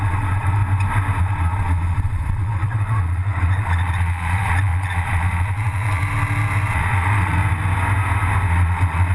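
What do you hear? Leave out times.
Abarth 500 Assetto Corse race car's turbocharged 1.4-litre four-cylinder engine running hard at racing speed, heard from inside the stripped, roll-caged cabin. The engine note is loud and fairly steady, with tyre and wind noise underneath.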